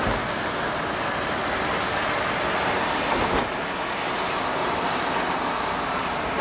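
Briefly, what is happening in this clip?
Steady road noise of a moving car heard from inside the cabin, tyres and engine running, with other traffic around it.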